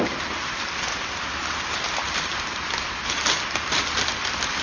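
Rain pattering steadily on the workshop roof, with a sharp knock right at the start and some rustling of a cloth rag being handled later on.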